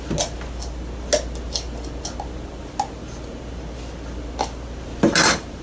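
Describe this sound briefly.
Hollow plastic toy egg twisted and pried open by hand: scattered small plastic clicks and taps.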